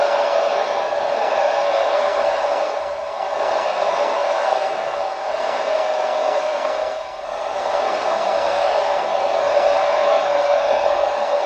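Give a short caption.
Engines of a multi-engine modified pulling tractor running hard under load.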